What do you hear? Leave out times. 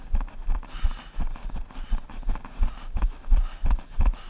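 A runner's footsteps picked up by a body-worn camera.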